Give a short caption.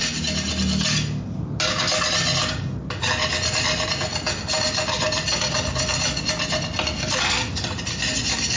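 Chemical paint remover fizzing and crackling on a bike frame and chrome handlebar as the softened paint blisters and lifts, a dense crackling hiss that cuts out abruptly several times.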